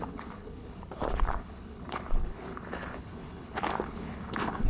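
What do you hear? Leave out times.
Footsteps crunching on loose rocky desert ground at an uneven walking pace, with several louder deep thumps among them.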